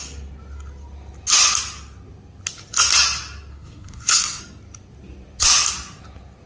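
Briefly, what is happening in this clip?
Restored Astra 4000 Falcon pistol's action worked by hand.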